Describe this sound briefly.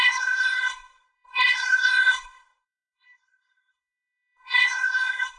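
Domestic cat meowing.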